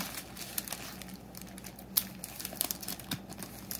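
Plastic zip-top bag crinkling as fingers press along its zipper to seal it: faint, scattered crackles and small clicks.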